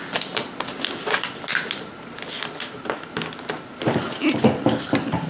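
A sheet of origami paper being folded and creased by hand: crisp paper crackles and rustles, densest in the first three seconds and sparser after.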